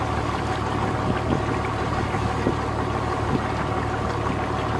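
Engine of an old wooden fishing boat running at a steady, even hum while it cruises slowly over calm water.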